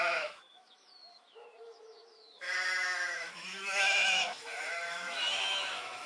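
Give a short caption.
Sheep bleating.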